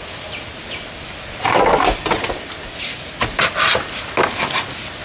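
Bamboo poles scraping and knocking against each other as a long pole is handled and stood upright. A rough scrape comes about two seconds in, followed by a run of sharp wooden knocks, the loudest near the end.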